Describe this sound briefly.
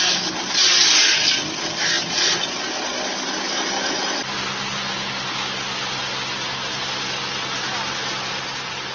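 Engine-driven chaff cutter and grinder running, with loud bursts of noise as leafy green branches are fed in and shredded.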